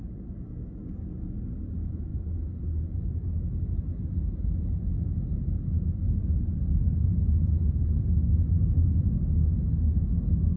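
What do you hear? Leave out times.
Low rumble of a car's engine and tyres heard from inside the cabin as the car pulls away from a stop and cruises.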